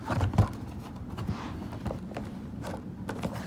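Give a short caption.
Plastic Blu-ray cases and their cardboard box being handled: a run of clicks, scrapes and rustles.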